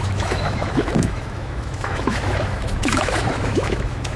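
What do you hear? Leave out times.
Kayak paddle strokes.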